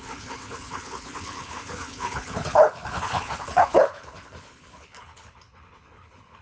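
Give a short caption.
American bully dogs panting in a kennel, with a few short barks.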